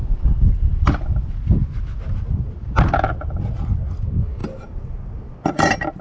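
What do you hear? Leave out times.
Kitchen cleaver and fillet knife knocking against a wooden cutting board while cutting fish fillets.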